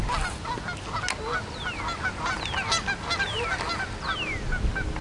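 Birds calling: a rapid string of short calls, with a few higher calls sliding downward among them. Two sharp clicks cut through, the louder one near the end.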